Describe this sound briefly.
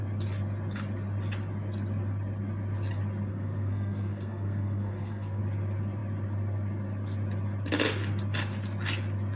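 Close-up eating sounds: chewing with small wet clicks and crunches scattered throughout, over a steady low electrical hum.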